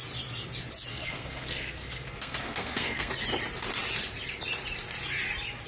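Domestic pigeons' wings flapping, with a quick flurry of wing claps in the middle, over a steady low hum.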